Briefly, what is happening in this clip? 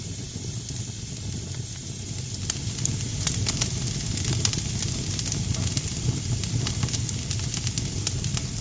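Wood fire in a fireplace: damp firewood hissing steadily as its moisture boils off, with scattered sharp crackles and pops.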